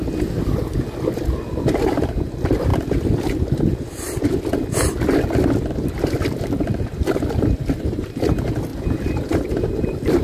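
Wind buffeting the microphone and small choppy waves lapping and slapping against the hull of an inflatable boat, with irregular small knocks.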